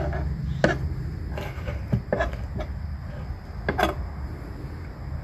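A handful of sharp, separate knocks and taps as a knife and a prickly pear pad are handled on a wooden cutting board, over a steady low background rumble.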